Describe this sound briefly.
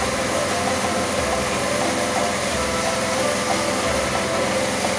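Pressure washer running.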